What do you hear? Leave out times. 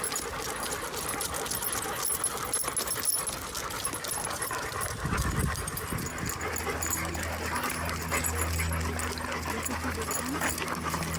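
Dogs panting at close range.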